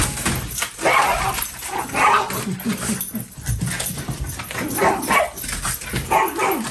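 Small dogs barking and yipping frantically, many barks in quick succession, set off by mail coming through the front door's mail slot.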